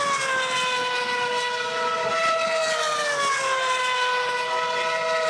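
Formula 1 cars' high-revving 2.4-litre V8 engines running at speed down the straight, a loud continuous scream. Its pitch slides down and jumps back up about every two and a half seconds as cars go by one after another.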